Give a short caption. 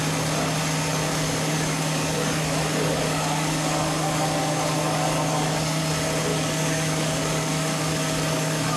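Fadal VMC 6030 vertical machining center running under power.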